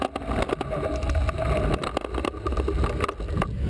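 Stunt scooter wheels rolling fast over concrete and plywood ramps, heard close up: a continuous rolling rumble with repeated clacks and rattles, and a sharp knock near the end.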